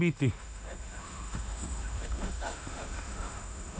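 A man talking briefly at the start, then outdoor ambience: a steady low rumble, a thin steady high-pitched tone and faint distant voices.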